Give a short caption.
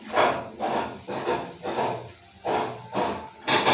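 Rice flour being added by hand to simmering water in a steel karai.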